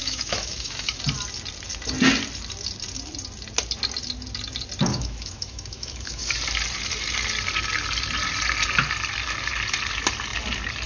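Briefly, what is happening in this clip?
Minced garlic sizzling in oil in a stainless steel wok, stirred with a metal spatula that scrapes and clinks against the pan.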